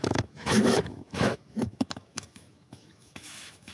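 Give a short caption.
Handling noise: irregular scrapes, rustles and knocks as objects are moved about by hand, coming in bunches with short quiet gaps between them.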